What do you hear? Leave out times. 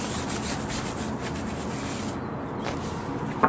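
Polyester fabric window seal rustling and rubbing as it is smoothed and pressed onto velcro strips along a window frame.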